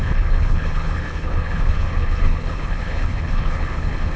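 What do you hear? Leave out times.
BMW K1100LT's inline four-cylinder engine running under way.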